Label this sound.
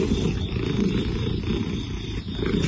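cat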